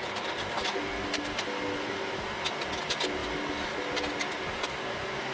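Sharp plastic and metal clicks of a PCI riser card being seated into an open server chassis, several in a row, over the steady hum of running rack servers with a faint repeating pattern of low tones.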